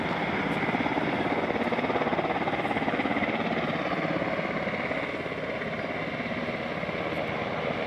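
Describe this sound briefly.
Firefighting helicopters running steadily, their rotors beating rapidly: a Chinook overhead and a Sikorsky Firehawk hovering low over the lake to take on water.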